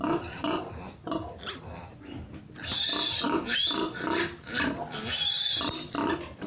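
Newborn piglet grunting in short calls, then squealing loudly twice, each shrill squeal lasting about a second, as it is held and handled at the mouth.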